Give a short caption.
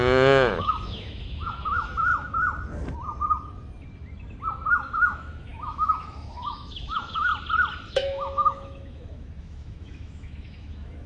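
Birds chirping in short repeated calls, with a higher trill now and then.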